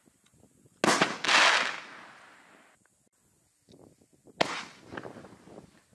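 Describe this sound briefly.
6-inch canister fireworks shells fired one at a time from a single mortar tube.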